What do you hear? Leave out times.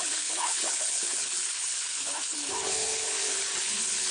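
Onion, ginger, garlic, chili and cumin paste sizzling loudly in hot oil in a large metal kadai, stirred with a long metal spatula.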